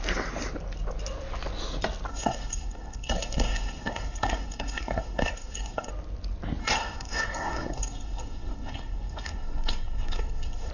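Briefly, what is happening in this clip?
Close-up eating sounds: a hand squishing rice and fish curry together on a metal platter, with chewing and scattered sharp clicks of metal rings and bracelets against the plate.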